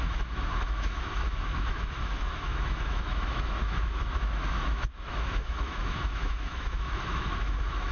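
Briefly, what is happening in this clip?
Strong wind rumbling on an action camera's microphone as a windsurfer sails at speed in a force 4-5 breeze, with water rushing under the board and a steady hum running through it.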